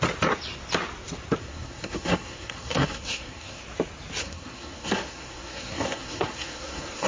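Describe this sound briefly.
Knife chopping a soft food on a wooden cutting board: sharp knocks of the blade hitting the board.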